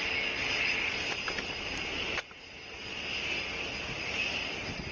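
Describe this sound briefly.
Airbus A320-family airliner's jet engines running with a steady high whine as it rolls along the runway.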